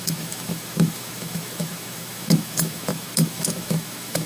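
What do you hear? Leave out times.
A thin steel pick working at the back of a brass EMTEK lock cylinder, giving scattered light metal clicks and ticks at an irregular pace, as the tailpiece is worked off the cylinder.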